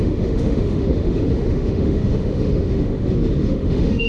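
Wind buffeting the microphone of a camera on a moving bicycle, a loud steady low rumble mixed with tyre noise on the concrete road. Two short high beeps come near the end.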